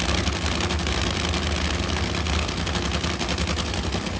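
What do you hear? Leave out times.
Two nitro Funny Car engines, supercharged nitromethane-burning V8s, running steadily at idle while the cars are staged.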